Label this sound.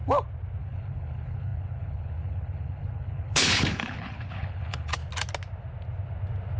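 rifle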